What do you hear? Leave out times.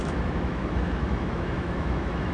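Diesel freight locomotive approaching, its engine giving a steady low rumble.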